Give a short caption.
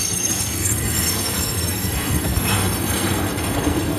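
Freight train rolling past with a steady low rumble of wheels on rail and some clacking over rail joints.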